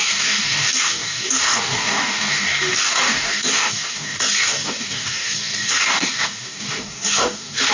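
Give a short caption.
Mango pieces sizzling in a black iron wok while a metal spoon stirs them.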